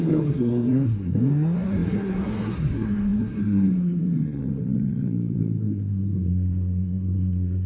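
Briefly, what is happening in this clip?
Mountain snowmobile's two-stroke engine revving up and down over and over as the rider works the throttle through deep powder.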